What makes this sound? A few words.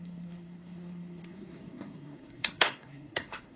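metal parts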